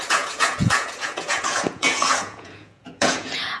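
A spatula scrapes and stirs thick, cooked gram-flour and buttermilk batter around the pan, making a quick run of scrapes and knocks against the pan. The stirring breaks off briefly about two and a half seconds in, then resumes.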